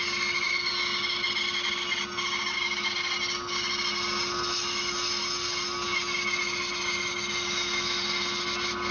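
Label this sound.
bandsaw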